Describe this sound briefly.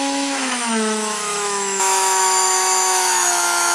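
Knocks and clicks of an angle grinder and sanding-drum attachment being fitted and clamped in place.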